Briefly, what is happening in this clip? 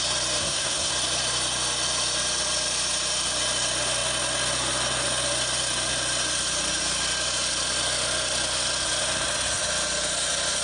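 Engine-driven walk-behind floor saw running steadily while cutting asphalt with a water-cooled blade.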